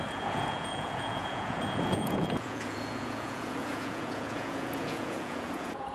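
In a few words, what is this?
ambient noise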